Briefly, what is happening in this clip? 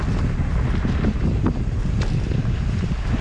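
Wind rumbling on the microphone of a mountain bike moving fast along a dirt singletrack, with the hiss and crunch of tyres on dirt that swells and fades and occasional small rattles from the bike.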